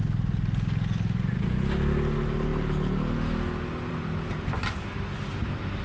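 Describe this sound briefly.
A motor vehicle's engine running close by.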